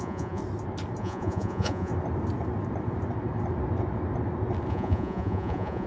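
Car driving on the road: a steady low rumble of engine and tyres, with a faint click or two.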